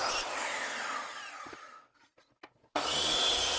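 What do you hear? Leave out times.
Circular saw cutting a scarf bevel along plywood in a guide-rail jig, in two passes.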